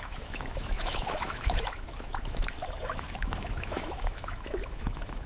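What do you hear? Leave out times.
Creek water sloshing and lapping, with scattered small knocks and rustles of close handling.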